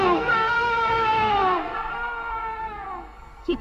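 A man's long, high-pitched wailing cry of "No", held and dropping in pitch three times before it fades. Brief speech follows near the end.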